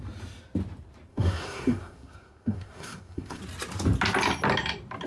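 Small objects being handled on wooden shelves: a few separate knocks, then a louder rattling clatter with metallic clinks about four seconds in.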